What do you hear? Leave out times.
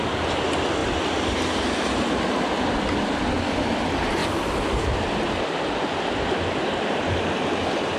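River water rushing steadily.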